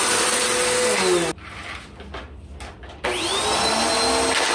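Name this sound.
vacuum cleaner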